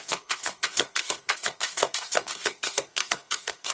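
Oracle card deck being shuffled by hand: the cards slap together in a fast, even run of crisp clicks, about seven a second, which stops at the end.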